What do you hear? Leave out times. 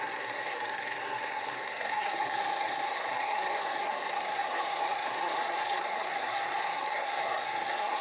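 Mini metal lathe running, its spindle motor and gears giving a steady whine while it turns an aluminium bar.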